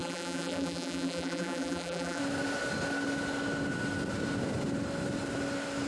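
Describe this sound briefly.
Boeing 777-200 airliner's twin turbofan engines running at taxi power as it rolls along the runway: a steady hum with a higher, held whine over a broad hiss.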